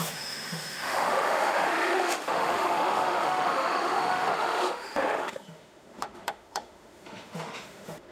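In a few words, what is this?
electric mixer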